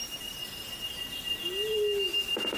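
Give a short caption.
Forest birds calling.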